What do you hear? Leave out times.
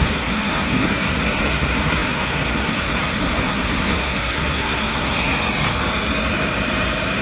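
Gas soldering torch burning with a steady rushing hiss while heating a solder joint. Two faint clicks.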